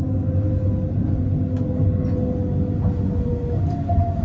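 Keihan electric train moving off from a station, heard from inside the driver's cab: a low running rumble under a thin electric motor-drive whine that steps up in pitch near the end.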